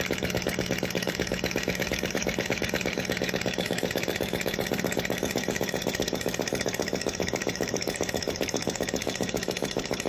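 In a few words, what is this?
model engine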